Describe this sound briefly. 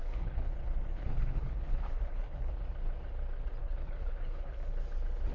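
Moving vehicle's engine and tyre noise heard from inside it on a winding hill road: a steady low rumble.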